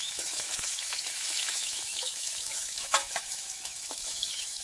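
Fish pieces frying in hot mustard oil in a karai, a steady sizzle with crackles, as they are lifted out with a metal spatula. A single sharp knock about three seconds in.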